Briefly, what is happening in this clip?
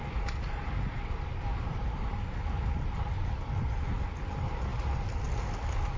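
Wind buffeting the microphone of a handlebar-mounted camera on a road bike in motion, with the rush of tyres rolling on concrete: a loud, steady, fluttering rumble, with a faint steady tone underneath.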